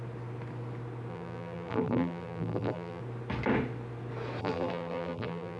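Handling knocks and bumps from a fan motor and tools being moved on a workbench during soldering: a few short sharp knocks between about one and a half and five and a half seconds in, the loudest about three and a half seconds in, over a steady low hum.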